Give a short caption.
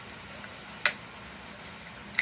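Scissors snipping into hard plastic cosmetic packaging: a few sharp snips.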